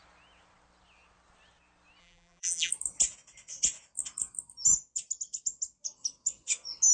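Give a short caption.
Male van Hasselt's sunbird (kolibri ninja) singing: a rapid, incessant chatter of very high, thin twittering notes mixed with quick downward-sweeping chips and sharp ticks.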